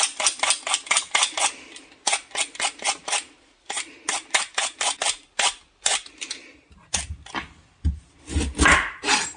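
A Y-peeler scraping the skin off a purple root vegetable in quick strokes, about four a second, in runs with short pauses. Near the end come a few dull thuds, the loudest about eight and a half seconds in.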